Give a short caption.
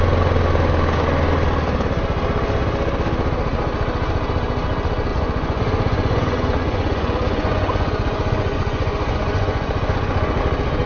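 BMW G310GS's single-cylinder engine running as the motorcycle rolls along a rough gravel mountain track.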